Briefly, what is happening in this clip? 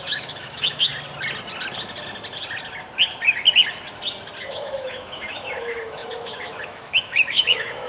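Red-whiskered bulbuls chirping in short, repeated phrases.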